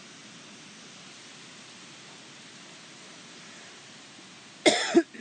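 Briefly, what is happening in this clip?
Steady background hiss.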